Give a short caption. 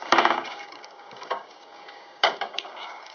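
Handling noise from a camera being carried and moved about.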